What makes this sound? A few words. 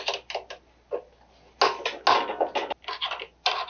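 planer gearbox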